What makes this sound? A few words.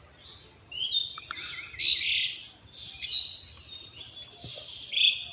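insects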